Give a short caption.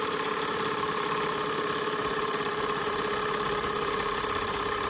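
Model double-acting slide-valve steam mill engine running, a fast steady mechanical clatter from its piston, crosshead and valve gear as the flywheel belt-drives a small dynamo.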